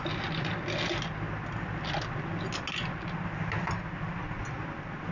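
Ice cubes dropped one at a time into a stainless steel mixer-grinder jar holding mango and milk: about five sharp clinks, roughly a second apart.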